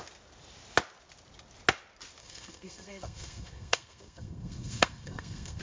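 Hatchet chopping into a fallen branch: five sharp chops, most about a second apart, with a longer pause in the middle.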